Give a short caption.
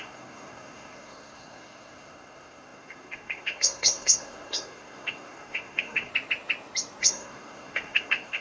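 Common blackbird calling.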